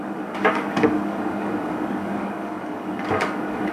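A few light knocks and clunks against a wooden sink cabinet as hose and pump fittings are handled inside it, one cluster about a second in and another near the end, over a faint steady hum.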